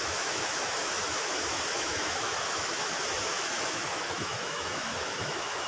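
A steady, even rushing noise with a hiss on top, unchanged throughout.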